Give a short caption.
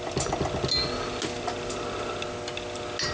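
A few sharp clicks and light metallic knocks from the tube and amplifier chassis being handled.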